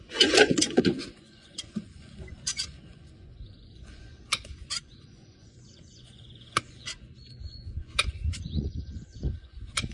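Farrier's hoof nippers cutting into the overgrown horn of a horse's hoof wall: a series of sharp snaps and clicks at irregular intervals, the loudest cluster about half a second in. Dull low thumps come near the end.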